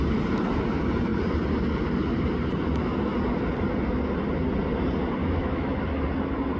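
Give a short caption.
Diesel commuter locomotive, a Bombardier ALP-45DP dual-mode unit running on its diesel engines, working under power as the train departs, a steady low rumble mixed with wheel and rail noise.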